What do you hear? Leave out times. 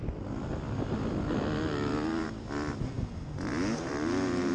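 2016 Suzuki RMZ450's single-cylinder four-stroke engine racing around a motocross track, revving up and dropping off again and again as the rider opens and closes the throttle through jumps and corners.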